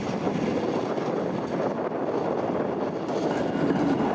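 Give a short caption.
Trams and a car passing at a city tram junction.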